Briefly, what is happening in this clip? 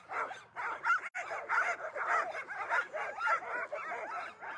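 A team of Alaskan husky sled dogs barking, yipping and whining all at once: a continuous, overlapping din of many excited dogs straining to run.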